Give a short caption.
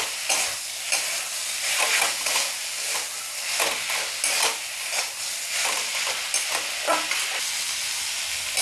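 Small prawns in masala sizzling in an aluminium kadai while a metal spatula stirs them, scraping and knocking against the pan again and again over a steady sizzle.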